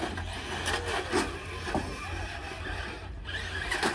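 Radio-controlled cars colliding with each other and against the wooden boards of the arena walls, their tyres scraping on the asphalt. There are several sharp knocks, a strong one about two seconds in and another near the end.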